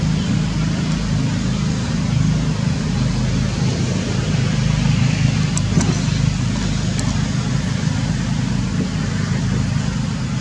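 Steady low engine rumble, with a few faint short ticks about halfway through.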